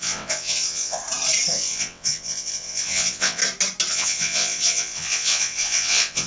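Metal spoon stirring briskly in a stainless steel mixing bowl, scraping and clinking rapidly against the bowl, to dissolve yeast and sugar in hot water.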